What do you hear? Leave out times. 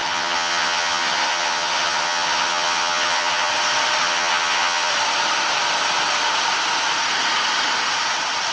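Wind rushing over the microphone on a moving Bajaj Pulsar NS200 motorcycle, with the single-cylinder engine's hum underneath.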